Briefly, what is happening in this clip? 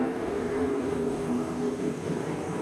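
Racing motorcycles running at speed on the circuit: a loud, continuous engine noise with engine notes sliding in pitch as bikes go by.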